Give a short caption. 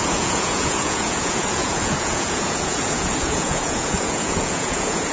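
River water rushing steadily over rocks and down a stone channel, a continuous even rush of falling water.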